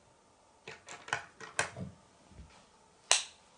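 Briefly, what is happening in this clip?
Plastic K'nex pieces clicking as connectors are snapped onto rods and set down on a wooden table: scattered sharp clicks at an irregular pace.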